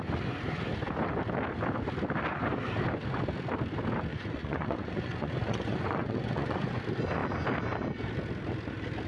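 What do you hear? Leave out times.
Wind buffeting the microphone of a moving motorbike in steady gusts, with the bike's engine and tyre noise running underneath.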